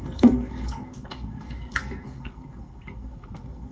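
Soft, scattered mouth clicks and smacks of a man chewing a cookie close to the microphone, with a sharper click about half a second in.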